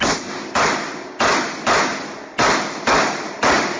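Pistol shots from a Glock 40 MOS in 10mm Auto: seven fired at a steady pace of about two a second, each ringing on in the echo of an indoor range.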